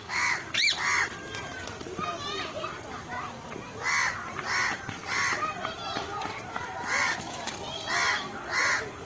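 Rose-ringed (Indian ringneck) parakeet giving a series of short, loud calls, about nine in all at uneven gaps, with a quick rising whistle about a second in.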